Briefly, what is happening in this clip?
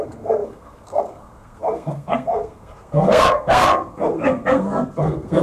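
Puppies barking and yipping.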